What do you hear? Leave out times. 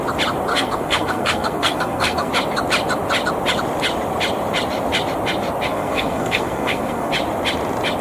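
Chukar partridge calling.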